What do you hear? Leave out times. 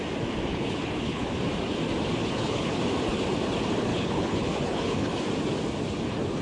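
Ocean surf breaking and washing up the sand close by, a steady rush that swells gently as each wave comes in.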